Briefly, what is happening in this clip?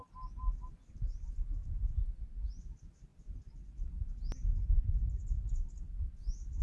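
Small birds chirping again and again in short rising calls over a fluctuating low rumble.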